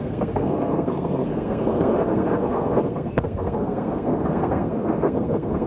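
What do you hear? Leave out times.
Wind buffeting the microphone.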